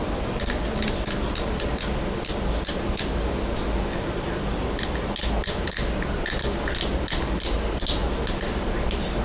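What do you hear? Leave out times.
Ceramic pepper-grinder mechanism, freshly pressed into its aluminium housing, turned and worked by hand: irregular light clicks and ticks in short runs.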